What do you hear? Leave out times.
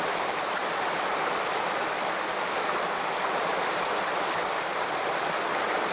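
Water of a shallow rocky stream running steadily over and between stones.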